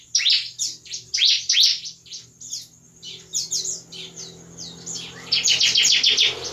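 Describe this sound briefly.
Bar-winged prinia (ciblek) calling in repeated bursts of high, sharp chirps and fast rattling trills, with short gaps between phrases.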